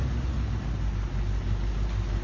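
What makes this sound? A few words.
engine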